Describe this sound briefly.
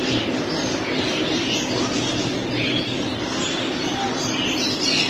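Birds chirping on and off, faint, over a low steady hum.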